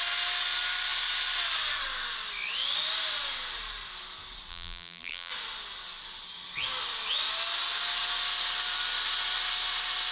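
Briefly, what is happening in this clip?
Loud electric motor running with a high whine that sags and recovers in pitch.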